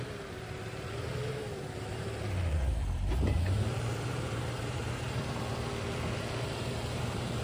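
Diesel engine of a concrete mixer truck running under load. Its steady hum sags in pitch and picks up again about three seconds in and once more near the end.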